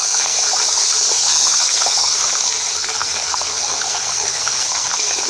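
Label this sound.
water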